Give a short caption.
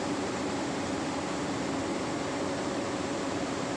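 Industrial paint spray booth running: a steady machine hum under a broad rush of moving air.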